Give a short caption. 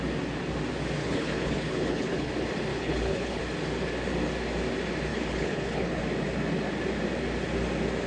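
Breddo high-shear liquefier running: its motor-driven bottom impeller and scrape-surface agitator churning liquid in the stainless steel vessel. A steady machine rumble with a low hum under a rush of splashing liquid.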